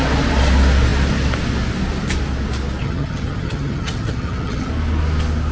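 Steady low rumble of distant road traffic, with a few faint clicks of footsteps on wet stone paving.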